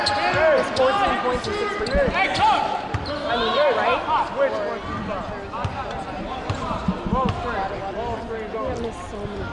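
Basketball bounced on a hardwood court floor by a player at the free-throw line, part of his routine before the shot, with faint voices in the arena behind.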